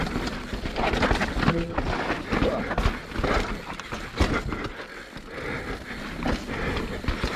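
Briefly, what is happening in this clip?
Mountain bike riding down a rough dirt trail: steady rumble of tyres and wind buffeting the microphone, with frequent clattering knocks as the bike goes over bumps.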